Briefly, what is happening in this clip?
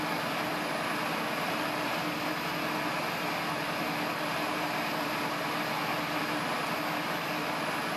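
Light single-engine aircraft's piston engine and propeller running steadily, heard from inside the cockpit during the ground roll.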